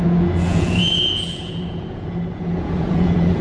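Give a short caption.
Mantis work locomotive and its train of flatcars passing through a subway station without stopping.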